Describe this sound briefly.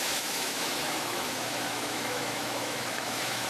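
Steady commercial-kitchen noise: beef patties sizzling on a flat-top griddle with the exhaust hood fan running, an even hiss over a faint hum.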